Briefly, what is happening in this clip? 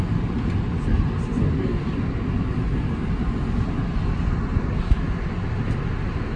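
Tobu Skytree Line commuter train running, heard from inside the front car behind the driver's cab: a steady rumble of wheels on rail, with faint tones sliding under it and scattered short clicks and knocks.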